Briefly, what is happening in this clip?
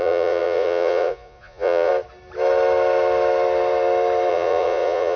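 Steam whistle of Black Hills Central Railroad 110, a Baldwin 2-6-6-2T Mallet tank locomotive, blowing several tones at once in four blasts: long, long, short, long. This is the standard signal for a grade crossing ahead.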